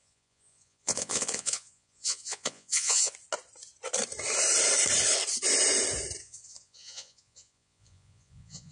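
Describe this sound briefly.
Scissors snipping through thin card in short runs of sharp cuts.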